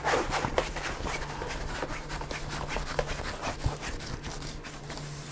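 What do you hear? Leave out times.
A stiff diamond-painting canvas being rolled up by hand, giving a run of irregular crackly rustles and rubbing scrapes against a wooden tabletop.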